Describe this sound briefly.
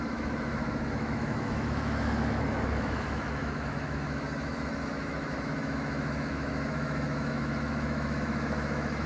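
Kubota M110 diesel tractor engine running steadily as the tractor drives.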